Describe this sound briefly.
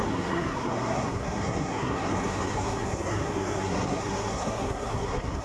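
Rotax Max 125 cc single-cylinder two-stroke kart engine at racing speed, its note climbing as the kart accelerates and dropping as it brakes for corners, again and again through the lap, with wind rush over it.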